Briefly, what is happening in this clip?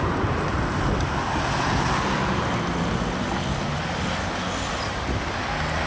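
Road traffic: a few cars passing by one after another, each a swelling and fading rush of tyre and engine noise over a low engine hum.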